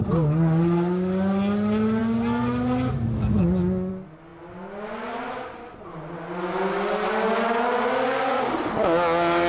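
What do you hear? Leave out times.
Turbocharged 13B twin-rotor engine of a Mazda FD RX-7 accelerating hard.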